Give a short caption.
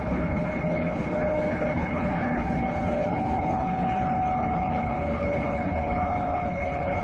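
Inside the passenger saloon of a ScotRail Class 334 electric multiple unit on the move: a steady rumble of wheels and running gear. Over it, the traction motors' whine falls slowly in pitch as the train slows for its next stop.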